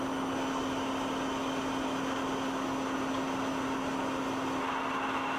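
Live rotary tool on the turret of a 1999 Daewoo Puma 200LMSA CNC turning/milling center, spinning at 500 RPM: a steady machine hum with a steady tone. Near the end it steps up louder as the live-tool speed is raised toward 1,000 RPM.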